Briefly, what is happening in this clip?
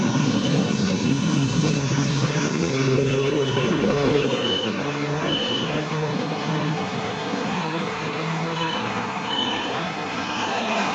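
City street traffic: scooters and cars passing through an intersection, their engines and tyres making a steady hum.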